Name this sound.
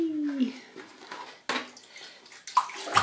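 pouring water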